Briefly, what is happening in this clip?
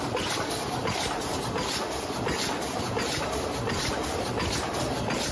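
DEBAO-1250C high-speed paper cup forming machine running.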